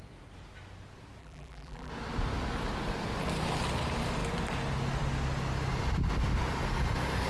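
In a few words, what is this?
traffic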